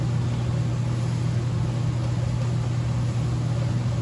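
A steady low mechanical hum with a faint hiss over it, unchanging throughout.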